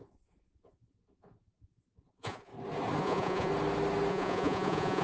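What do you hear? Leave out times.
Serger (overlocker) running at a steady speed, finishing the raw edges of fabric.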